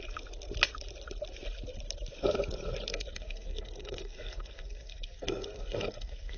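Underwater ambience: a steady wash of water noise full of small clicks and crackles, with short gurgles about two seconds in and again near the end.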